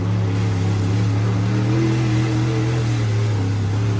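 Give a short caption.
Lifted mud truck's engine revving hard as the truck churns through a deep mud pit.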